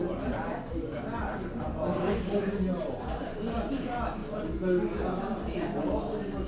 Steele, Essen, Deutschland - steeler treff
steeler treff, humannstr. 8, 45276 essen